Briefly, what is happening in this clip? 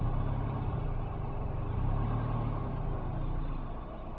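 A motor vehicle's engine idling steadily with a low hum.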